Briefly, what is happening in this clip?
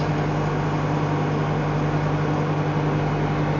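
A 900-watt microwave oven running, heating a CD-R in a small plate of water: a steady hum over even fan noise.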